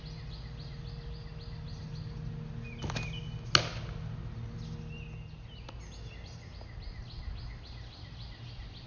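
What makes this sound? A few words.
softball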